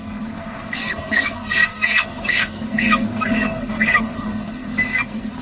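Peregrine falcon calls at the nest during feeding: a run of about ten short, sharp calls, two or three a second, starting about half a second in, over a steady low electrical hum.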